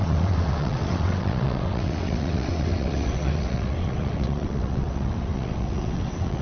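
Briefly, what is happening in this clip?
Steady low rumble of city traffic, with a few faint clicks late on.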